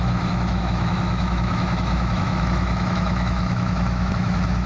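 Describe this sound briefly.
Fire engine's diesel engine running with a steady low drone and rumble as the truck rolls slowly past.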